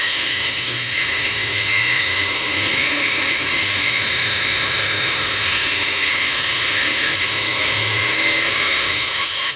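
Angle grinder running steadily as its disc grinds into the sheet-metal floor pan of a stripped car, dropping off abruptly near the end.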